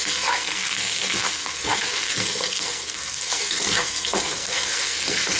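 Diced potato, carrot, celery, chorizo and sausage sizzling as they fry in a metal pot, stirred with a wooden spoon: a steady hiss with frequent irregular scrapes and knocks of the spoon against the pot.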